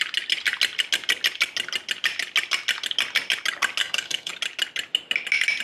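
A fork whisking an egg wash of egg and water in a small dish, its tines clicking against the bowl in a fast, even rhythm of about eight or nine strokes a second. A few louder clinks come just before it stops near the end.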